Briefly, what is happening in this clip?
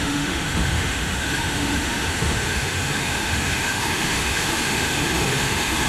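Passenger coaches of a steam-hauled train rolling slowly by, wheels clicking over the rail joints with a low rumble.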